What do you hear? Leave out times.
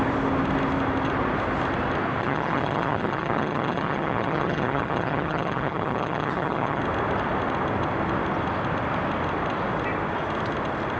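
Steady city traffic noise, an even rumble and hiss of vehicles with no single event standing out.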